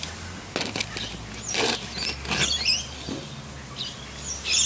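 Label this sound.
birds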